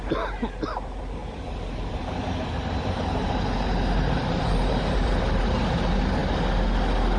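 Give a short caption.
TransPennine Express Class 185 diesel multiple unit running past on the far track.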